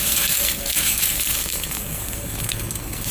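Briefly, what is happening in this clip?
Dry leaf litter and undergrowth rustling and crackling with scattered light clicks as someone moves and handles things in the brush, over a faint steady tone.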